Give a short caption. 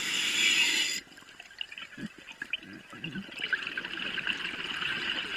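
Scuba diver breathing through a regulator underwater: each breath is a hiss with a rush of exhaled bubbles.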